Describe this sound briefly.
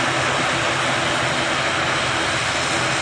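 ATR 72-600's twin Pratt & Whitney Canada PW127M turboprop engines running as the airliner taxis.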